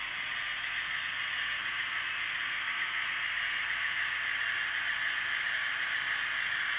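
Model CC 68000 diesel locomotive and hopper wagons running along the track, a steady hissing running noise that grows a little louder as the train approaches.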